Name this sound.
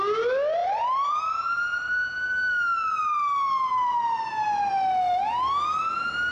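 siren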